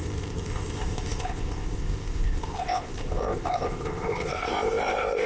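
Blue-coloured water pouring in a thin stream from a glass beaker into a tall glass graduated cylinder, a faint steady trickle, with a faint note rising toward the end as the cylinder fills.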